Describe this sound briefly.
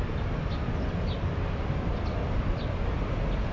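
Busy city street ambience: a steady, unbroken rumble of road traffic.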